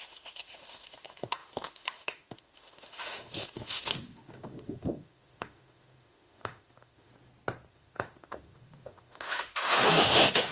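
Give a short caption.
A thin clear PETG plastic sheet being handled and fitted into a vacuum former's frame.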